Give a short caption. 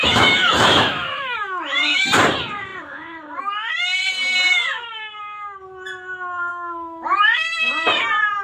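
Two cats in an aggressive standoff, threatening each other with long yowls that waver up and down in pitch.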